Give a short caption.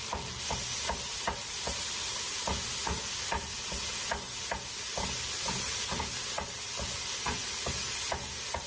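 Ground beef patties sizzling in a frying pan.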